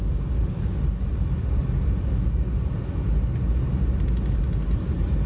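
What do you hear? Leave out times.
Steady low rumble of a car's engine and tyres on a snow-covered road, heard from inside the cabin.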